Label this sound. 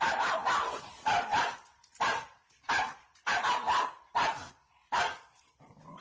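dog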